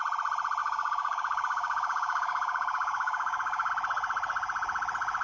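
Police siren sounding loudly as a fast, rapid pulsing at one steady pitch.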